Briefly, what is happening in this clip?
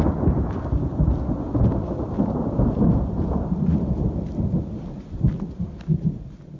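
Rolling thunder.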